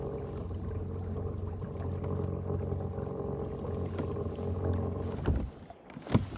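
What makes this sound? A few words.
trolling motor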